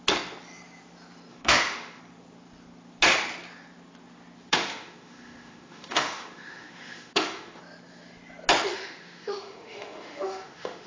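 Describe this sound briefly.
A toddler banging a book against a wooden pantry door.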